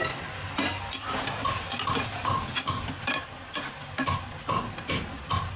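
A metal spoon stirring chicken pieces and chopped tomatoes in a metal pot, knocking and scraping against the pot's side about twice a second with a short metallic ring.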